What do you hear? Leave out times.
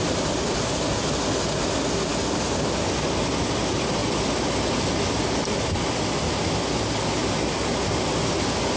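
Steady, even rush of a waterfall, with no breaks.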